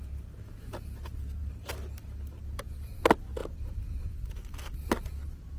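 Cardboard retail box handled by hand as it is opened: a few short sharp taps and clicks from the box and its flap, the loudest about three seconds in, over a steady low rumble.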